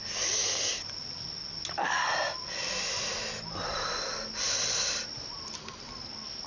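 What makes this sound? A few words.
chewing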